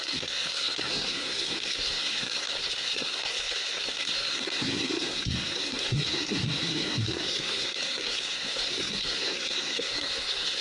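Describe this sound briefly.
Underwater sea ambience: a steady hiss full of fine crackling, with low muffled surges of water now and then.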